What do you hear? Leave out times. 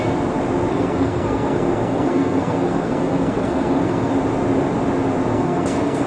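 Steady electrical hum of two stationary electric train sets, broken by scattered metallic clicks and clanks from the coupling work between their car ends.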